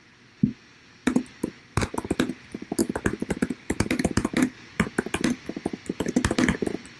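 Typing on a computer keyboard: quick, irregular keystroke clicks, after a single dull thump about half a second in.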